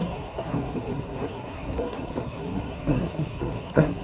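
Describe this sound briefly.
Passenger train running at speed, heard from inside a carriage: a steady rumble of wheels on rails with irregular sharp clicks of the wheels over rail joints.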